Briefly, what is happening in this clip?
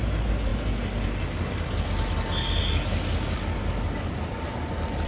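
Train moving along the track: a steady low rumble.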